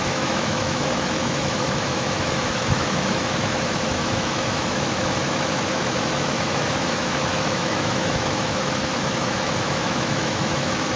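A steady mechanical hum and hiss at an even level, with one constant tone running through it. A single brief click about two and a half seconds in.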